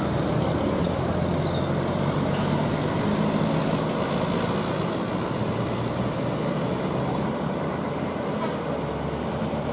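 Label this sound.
truck engine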